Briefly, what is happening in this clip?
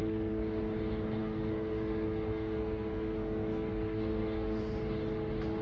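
Steady machine hum filling an indoor room, made of several low, even tones over a noisy rush, with no change in level.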